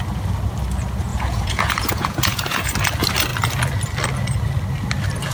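Hoofbeats of a purebred Arabian horse loping and turning on soft, ploughed arena dirt, with a cluster of sharper hoof strikes about one and a half to three seconds in, over a low steady rumble.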